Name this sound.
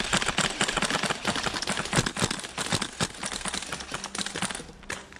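airsoft gun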